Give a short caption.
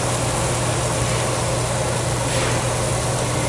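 Steady hum and hiss of a tabletop barbecue grill's overhead exhaust hood fan running, with a few brief light clatters.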